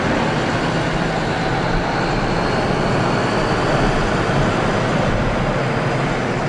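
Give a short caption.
Flatbed tow truck running and moving off along a road.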